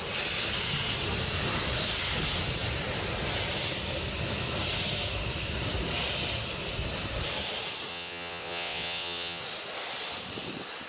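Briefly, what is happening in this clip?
Steam locomotive NM25 hissing loudly as steam vents from around its cylinders during slow shunting, over a low rumble of the engine moving on the rails.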